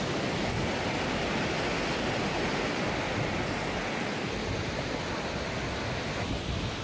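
Steady rush of surf washing onto a sandy beach.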